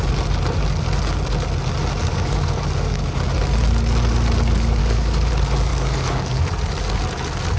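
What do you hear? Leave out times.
Cabin noise of a moving car in heavy rain: a steady engine and road hum, with rain hitting the windshield and roof.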